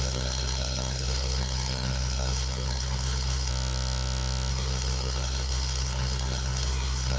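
Car audio subwoofer in a ported enclosure with lengthened ports playing a steady 64 Hz test tone at about 2000 watts, metering near 153 dB, with a harsh buzz spread high above the tone. The tone cuts off abruptly near the end.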